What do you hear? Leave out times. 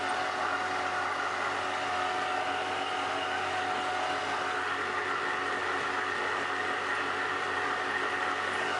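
Boat motor running steadily, heard from on board: a continuous drone with several steady tones that shift slightly in pitch a few times.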